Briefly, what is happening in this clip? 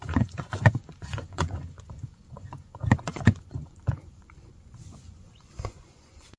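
A metal fork stirring chunks of biscuit in hot water inside a food pouch.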